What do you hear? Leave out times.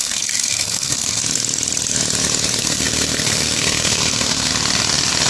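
Motorboat engine running fast with a rapid, even beat, together with the hiss of water spray off the hull.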